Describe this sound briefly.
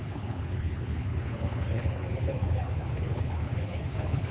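Busy city street traffic: a steady rumble of motorcycle and car engines passing close by.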